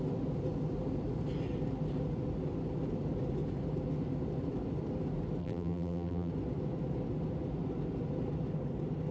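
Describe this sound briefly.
Steady cabin noise inside an Airbus A321 airliner: a low, unchanging rumble of engines and airflow.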